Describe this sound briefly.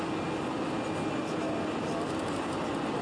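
Steady engine and airflow noise heard inside the cabin of a jet airliner in flight.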